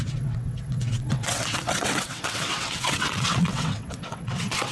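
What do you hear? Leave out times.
Rustling and crinkling of packaging as small cardboard makeup boxes are handled, with light taps and clicks as they are picked up and set down.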